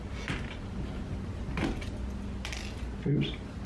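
A few light, scattered clicks and taps of a small screwdriver and tiny metal screws being handled on a desk, about four in all.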